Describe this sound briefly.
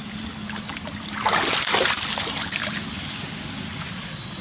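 Water splashing and sloshing as a young macaque moves through shallow pond water.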